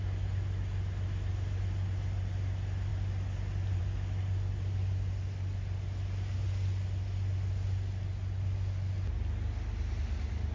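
Boat engine running steadily as a deep, loud drone, heard from on board, with a faint wash of wind and water above it. The engine note changes slightly about nine and a half seconds in.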